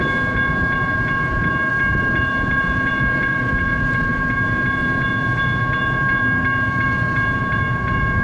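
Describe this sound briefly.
Railroad crossing bell ringing continuously, a steady metallic tone.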